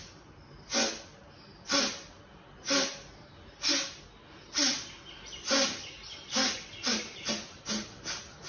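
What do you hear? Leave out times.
A woman's sharp, forceful exhalations, one each time her knees flap in the butterfly pose.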